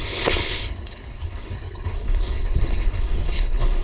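Crickets chirping in a steady high trill. About half a second in comes one short, sharp sound, and from about two seconds a low rumble rises beneath.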